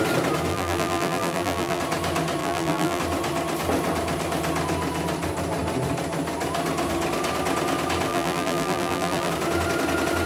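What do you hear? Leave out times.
CNY E900 computerized embroidery machine stitching a design.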